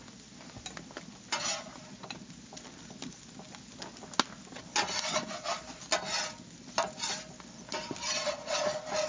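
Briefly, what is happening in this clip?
Wood fire crackling under a steel griddle as flour tortillas cook.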